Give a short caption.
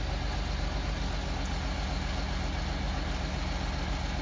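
Heavy diesel engine of construction machinery running steadily with a deep, even drone.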